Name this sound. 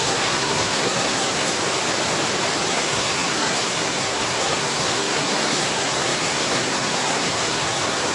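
running water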